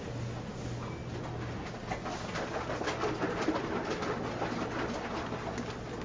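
Commercial kitchen background: a steady low hum with irregular light rustling and clattering, busiest about two and a half to four and a half seconds in, as a plastic bag of marinated chicken is handled over a stainless steel bowl.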